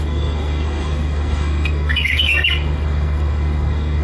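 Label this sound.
bulbul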